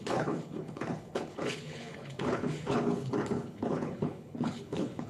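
Scissors cutting through brown pattern paper: a run of crisp snips, about two to three a second, as the blades work along a drawn pattern line.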